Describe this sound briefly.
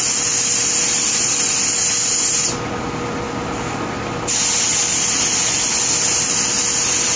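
Cup-fed compressed-air paint spray gun hissing steadily as it sprays paint.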